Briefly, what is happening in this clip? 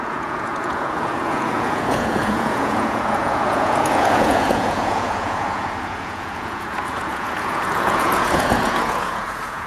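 Two vehicles driving past, one after the other.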